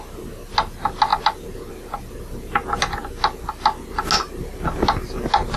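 Scattered light clicks and taps from a KitchenAid Spiralizer attachment being handled while a zucchini is fitted onto its spindle, with the sharpest tap about four seconds in.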